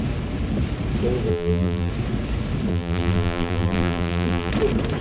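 Rain drumming on a car's roof and windshield over the low rumble of the car rolling on a wet road, heard from inside the cabin. The patter of drops gets thicker and crackles more between about three and five seconds in.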